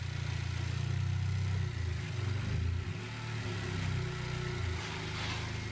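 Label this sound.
car engine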